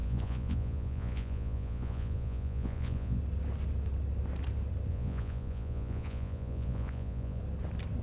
R. das Portas, Portugal - Insects at night
Braga, Portugal, 2 August 2022